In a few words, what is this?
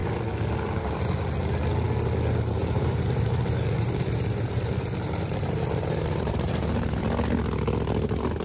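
car engine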